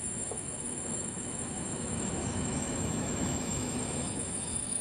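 Passenger train coaches running along the track, heard from an open window: a steady rumble of wheels on rail with a thin, high, steady squeal above it.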